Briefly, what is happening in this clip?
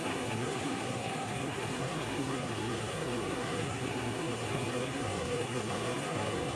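Jet engines of a taxiing Boeing 737 running at low thrust.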